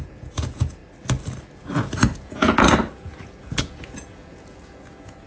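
Chef's knife cutting and knocking on a bamboo cutting board while deboning a raw chicken leg, a string of sharp knocks with the loudest cluster about two and a half seconds in, then quiet.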